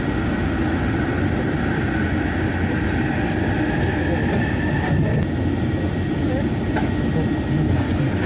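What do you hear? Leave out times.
Yongin EverLine light-metro train running, heard from inside the car: a steady rumble under a thin high whine. It slows into a station.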